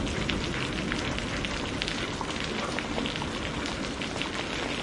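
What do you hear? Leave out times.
Steady heavy rain hissing and pattering.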